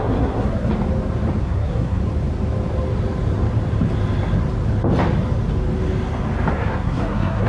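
Footsteps on old bare wooden floorboards, with faint creaks and one sharp knock a little over four and a half seconds in.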